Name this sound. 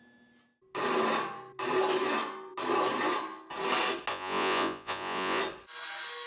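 hand file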